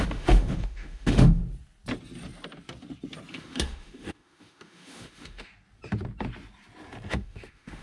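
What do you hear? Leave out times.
Irregular thuds, knocks and clunks of things being handled and taken out of a tractor cab, with a door shutting.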